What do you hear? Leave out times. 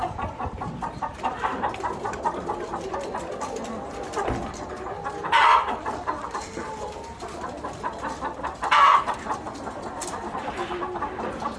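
Flock of Black Tailed Red Marans chickens clucking and calling.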